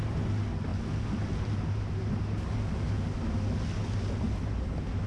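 Nissan X-Trail's engine running at a steady low drone while the car drives through shallow river water, the tyres splashing and swishing through it, with wind on the microphone. The splashing swells briefly about three and a half seconds in.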